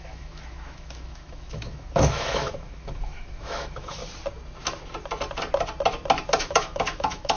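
Hand-adjusting a fishing line winder's line spool and set screw: a short rustle about two and a half seconds in, then a run of quick clicks, about five a second, over a low steady hum.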